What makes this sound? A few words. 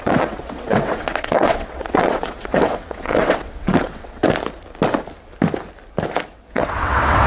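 footsteps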